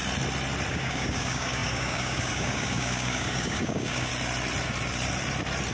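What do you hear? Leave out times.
Mahindra Arjun 555 tractor's diesel engine running steadily under heavy load as it hauls a fully loaded trolley, hard enough that the front wheels lift.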